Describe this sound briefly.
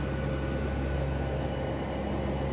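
Steady cabin drone of a turboprop aircraft in flight: a deep rumble with several steady hum tones from the propellers and engines over it.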